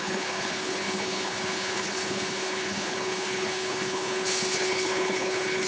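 A machine running steadily: an even hum with a constant whine. Two brief soft hisses come in the second half.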